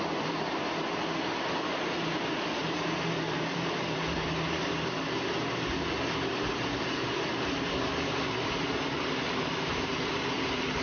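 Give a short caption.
Countertop jug blender running steadily, puréeing cooked vegetables and chunks of yuca into a thick purée.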